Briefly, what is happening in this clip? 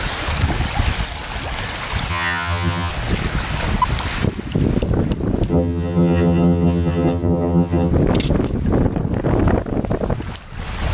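Wind buffeting the microphone in uneven, rumbling gusts over open water.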